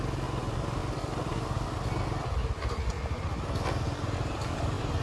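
Motorbike in motion: a steady low rumble of its engine and wind noise, with a few faint ticks.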